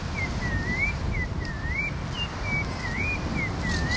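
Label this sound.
songbird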